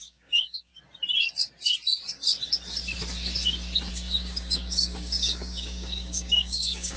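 Budgerigars chirping and chattering in many short, high chirps, the steady twitter of a budgie aviary. A low, steady hum comes in about two seconds in.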